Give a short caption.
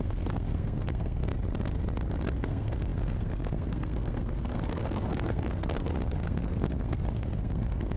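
Motorcycle engine running steadily while riding, a low hum with wind noise rushing over the microphone.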